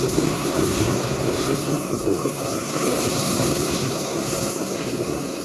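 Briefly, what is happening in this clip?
Golden chanterelles and white fish sizzling in an uncovered frying pan on a small gas camp stove: a steady hiss.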